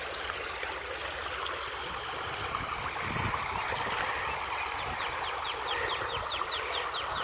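Creek water running steadily through a concrete low-water crossing's spillway. Just past the middle, a bird gives a rapid run of high chirps, about four a second, until near the end.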